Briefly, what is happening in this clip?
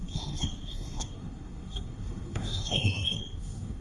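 Small dog whining in about four short, high-pitched whimpers.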